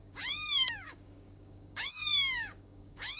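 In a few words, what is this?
animals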